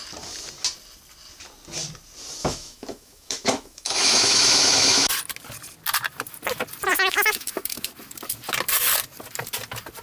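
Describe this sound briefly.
Scattered clicks, knocks and light plastic rattles of hand work fitting plastic side panels onto a Yamaha YZ450F dirt bike.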